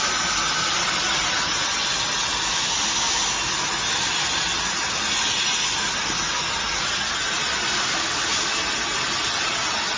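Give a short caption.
Automatic in-line PCB depaneling router running: a steady, even hiss of machine noise with a faint high whine, no breaks or distinct strokes.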